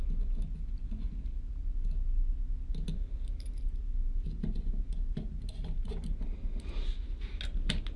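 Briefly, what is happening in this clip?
Scattered small clicks and light clatter as a small metal plate and tiny screws are handled and fitted back into an HO model locomotive shell with a small screwdriver, over a steady low hum.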